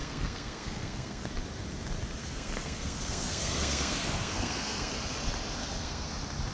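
Steady rain on an umbrella and wet pavement, with wind buffeting the microphone in a low rumble. About three and a half seconds in, a car's tyres hiss past on the wet road.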